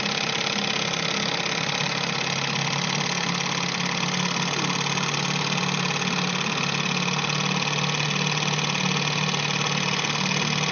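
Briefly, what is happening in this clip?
Evinrude Fisherman two-stroke outboard motor running steadily.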